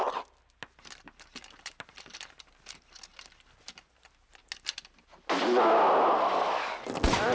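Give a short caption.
Film soundtrack of voices groaning and shouting.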